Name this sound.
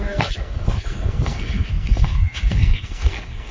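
footsteps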